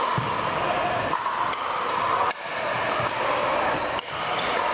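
Pickleball rally: a paddle striking a hollow plastic pickleball, with several short sharp pops spread over a few seconds, over a steady background hum.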